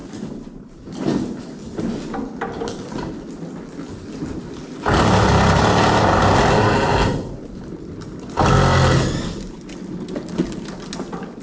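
Cordless impact driver running in two spells, one about two seconds long near the middle and a shorter one a few seconds later, driving fasteners through the rim joist board into the posts. Light knocks and clatter in between.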